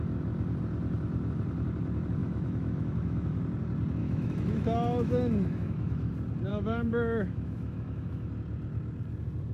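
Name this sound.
snowmobile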